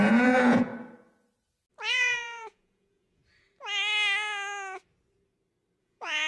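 A cow mooing once, a long low call that rises in pitch, then a domestic cat meowing three times, each meow about a second long.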